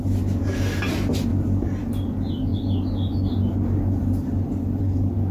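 Steady low hum with a few light knocks of wooden boards being shifted on a workbench, and a bird giving a quick run of short high chirps about halfway through.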